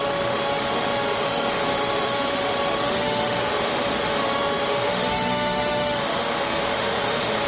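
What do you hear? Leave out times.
New Holland Workmaster 55 tractor's diesel engine running.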